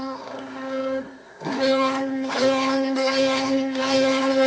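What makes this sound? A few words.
router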